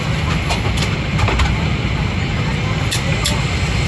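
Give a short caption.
Airliner cabin ambience while the aircraft stands near the gate after landing: a steady low rumble with scattered short clicks and knocks.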